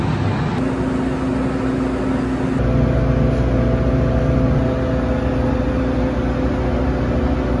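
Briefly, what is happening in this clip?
Steady electrical hum and hiss of refrigerated vending and ice machines, with a few held tones.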